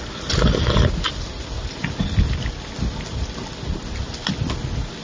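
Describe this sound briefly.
A person eating.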